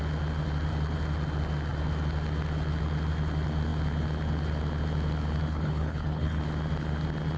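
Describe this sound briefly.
Quadcopter's electric motors and propellers humming steadily while it hovers, holding position in loiter mode, heard from a camera mounted on the quad.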